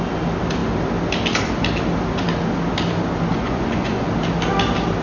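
Irregular sharp clicks of keys being pressed as a password is typed in, a few in quick succession and others spaced out, over a steady low hum.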